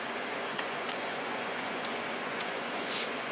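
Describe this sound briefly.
Typing on an ASUS ROG gaming laptop keyboard.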